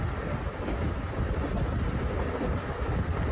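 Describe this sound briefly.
Locomotive-hauled train of 12-series passenger coaches running: a steady rumble with a few faint, irregular clicks of wheels over the rails.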